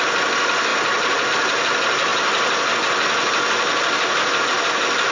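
Metal lathe running steadily, its chuck spinning while a cutting tool turns the end of a steel part.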